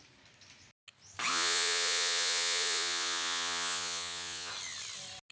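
Ingco corded electric drill with a 6 mm masonry bit, boring into the wall: about a second and a half in the motor speeds up, holds its pitch briefly, then slows with a steadily falling pitch. It lasts about four seconds and cuts off suddenly.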